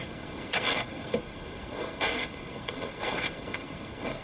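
Kitchen knife slicing a gendarme dry sausage into pieces on a cutting board: a sharp tap just under a second in, then a few short, quiet cuts about a second apart.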